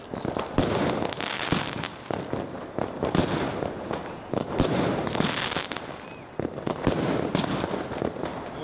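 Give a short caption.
A Dr. Pyro 16-shot consumer firework battery firing its shots one after another.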